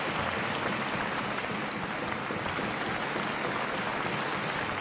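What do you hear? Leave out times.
Audience applauding steadily.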